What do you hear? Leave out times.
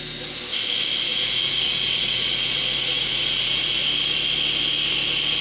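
MotionCat TC650E CNC wood lathe running and turning a wooden spindle, a steady motor hum throughout.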